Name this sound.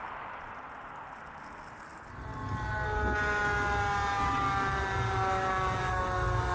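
fire truck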